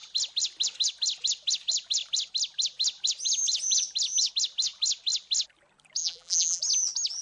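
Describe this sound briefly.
Female bar-winged prinia (ciblek) calling to males.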